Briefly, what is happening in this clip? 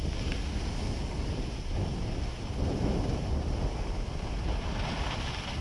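Wind buffeting the microphone of a camera carried by a skier moving downhill, with the hiss of skis on packed snow swelling and fading with the turns.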